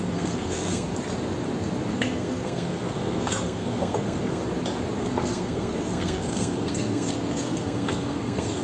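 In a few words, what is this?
rice mixing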